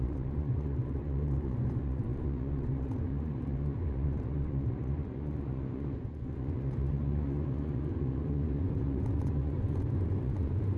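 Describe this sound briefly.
Car engine and tyre rumble heard from inside the cabin while driving on a paved road.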